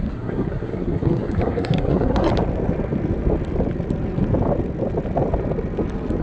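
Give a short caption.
Wind rumbling on the microphone of a camera carried on a moving bicycle, with scattered clicks and rattles.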